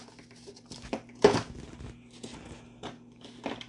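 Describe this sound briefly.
Cardboard backing card of a toy blister pack being torn and peeled away from its plastic blister by hand, with paper tearing and plastic crinkling.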